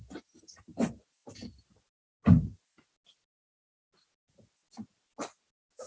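Clay and tools being handled on a cloth-covered worktable: a few soft knocks and rustles, with one louder, low thud about two seconds in.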